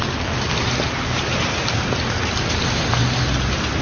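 Steady rain falling on wet ground and into a shallow rivulet of runoff: an even hiss with scattered ticks of single drops, over a low rumble.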